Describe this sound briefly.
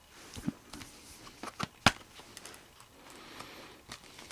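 Clicks and light handling noise from a thin plastic Blu-ray case being handled and opened.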